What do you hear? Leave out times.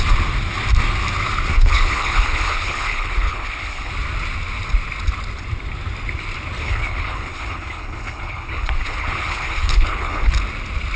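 Water hissing and rushing past an iSonic windsurf board under sail.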